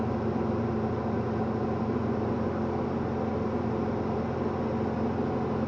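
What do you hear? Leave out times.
Esqual VM-1 light sport aircraft's engine and propeller droning steadily inside the cockpit during a climb, an even hum with no change in pitch or level.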